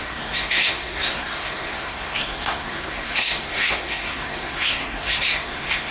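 Paintbrush working on watercolour paper: about a dozen short brushing swishes in irregular succession.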